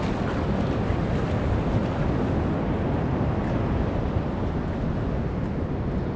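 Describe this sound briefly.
Rough sea surf washing steadily onto the shore, with wind noise on the microphone.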